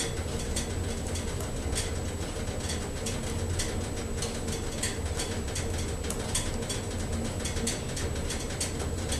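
A split log burning in a wood-burning stove, the fire crackling with irregular sharp pops several times a second over a low steady rumble.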